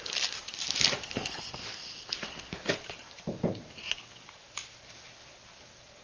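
Labradoodle puppies mouthing and chewing plush toys on a fabric dog bed: a string of rustles, crinkles and small crunches that thins out after about four seconds.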